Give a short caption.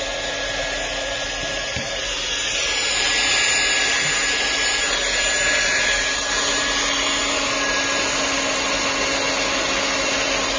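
A steady whir runs throughout.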